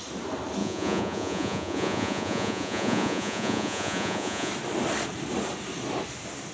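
An automatic car wash spraying water against the car's roof and windows, heard from inside the cabin as a loud rumbling drumming. It swells about half a second in and eases off near the end.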